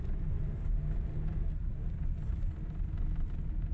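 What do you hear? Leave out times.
Engine and road noise of a passenger vehicle heard from inside its cabin: a steady low rumble.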